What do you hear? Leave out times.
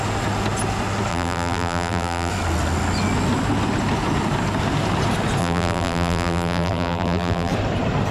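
Heavy diesel engine of an earthmoving machine running steadily at work.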